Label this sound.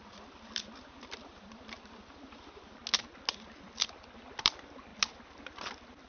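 dry wood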